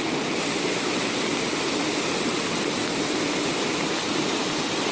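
Shallow mountain stream rushing over rocks and small cascades: a steady, unbroken rush of water.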